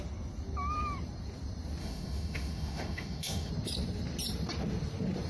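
A baby macaque gives one short, high squeak about a second in. Several sharp clicks follow in the second half, the loudest at about three and a half seconds in.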